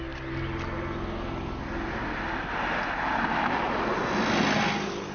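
A motorcycle approaching and passing close by on the road, its noise swelling to a peak a little after four seconds in and then fading away.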